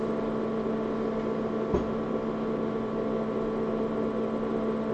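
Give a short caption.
IBM PS/2 Model 85 tower just powered on, its power supply and fans running as a faint, steady hum with several steady tones, while the system works toward its power-on self-test.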